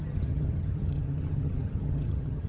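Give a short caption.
Car interior road noise while driving: a steady low rumble of engine and tyres, heard from inside the cabin, with a few sharp clicks now and then.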